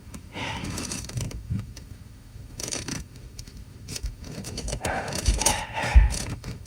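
Calligraphy pen nib scratching faintly across paper in several short spells of strokes.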